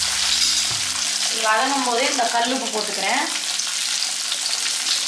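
Shallots, garlic and green chillies sizzling in hot oil in an iron kadai while being stirred with a metal spatula, a steady frying hiss as they are sautéed. A person's voice is heard briefly about one and a half seconds in.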